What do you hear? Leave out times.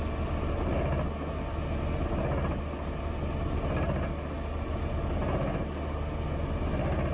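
Doosan DX530LC-5 excavator's diesel engine running under load while its hydraulic rock breaker hammers into rock in a rapid, steady stream of blows. This is a test run after a field repair.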